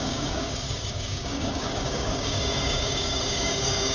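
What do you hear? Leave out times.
Rotary carving handpiece with an inverted-cone bit grinding wet fire agate under a water drip: a steady hiss.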